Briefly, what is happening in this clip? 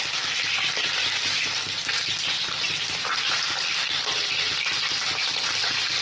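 Hilsa fish steaks sizzling steadily as they shallow-fry in hot mustard oil in a steel kadai, with a few short clicks and scrapes of a metal spatula against the pan.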